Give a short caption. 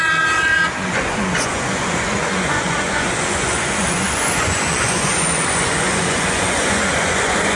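Busy highway traffic: steady tyre and engine noise of cars and tractor-trailers.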